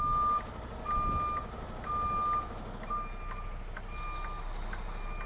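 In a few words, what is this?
reversing alarm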